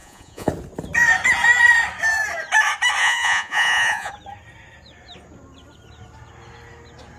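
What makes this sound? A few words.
rooster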